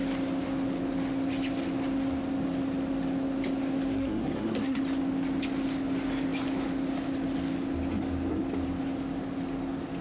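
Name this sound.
ship machinery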